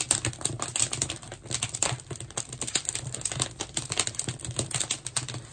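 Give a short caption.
Wood fire crackling and popping in the firebox of a wood-fired salt-glaze kiln, a dense run of sharp irregular snaps over a steady low hum.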